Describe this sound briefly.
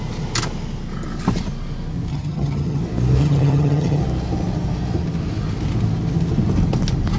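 2005 Ford Ranger XLT pickup's engine running as the truck drives off slowly, heard from inside the cab.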